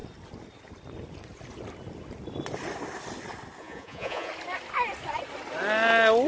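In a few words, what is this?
human yell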